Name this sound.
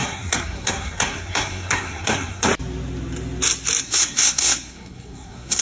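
hammer tapping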